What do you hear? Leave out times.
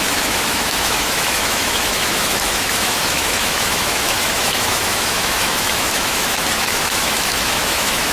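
Steady light rain: an even, gentle hiss with scattered individual drops ticking close by.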